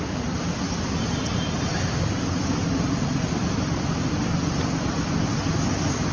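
Steady low rumbling background noise.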